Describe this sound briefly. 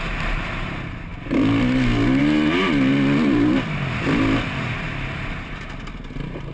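KTM EXC-F four-stroke enduro motorcycle engine revving hard and easing off again and again, its pitch climbing and falling with each burst of throttle.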